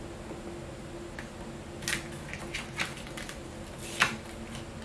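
Black cardstock being handled and pressed into place on a cutting mat: a few short paper rustles and taps in the second half, one sharper than the rest.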